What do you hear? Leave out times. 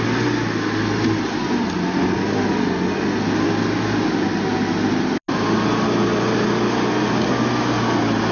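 Off-road 4x4 engines revving hard while driving through deep mud, in several short takes that cut off abruptly: first a Lada Niva.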